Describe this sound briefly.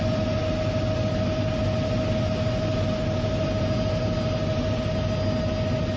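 Helicopter in flight heard from inside the cabin: a steady, loud drone of engine and rotors with a constant whine on top.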